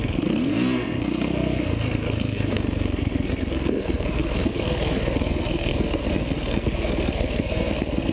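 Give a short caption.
Yamaha YZ450F four-stroke single-cylinder dirt bike engine running under way, heard close up from a chest-mounted camera, cutting in suddenly after a moment of silence.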